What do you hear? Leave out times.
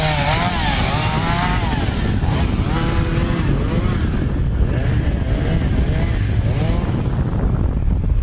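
Wind buffeting the microphone on a moving bike.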